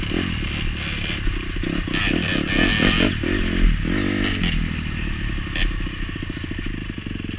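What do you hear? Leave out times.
Dirt bike engine running under way, its note climbing and dropping several times as the rider opens and closes the throttle. Stones and the bike's chassis clatter and knock over the rough gravel track.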